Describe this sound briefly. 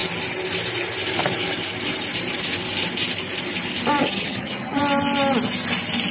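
Steady hiss like running water.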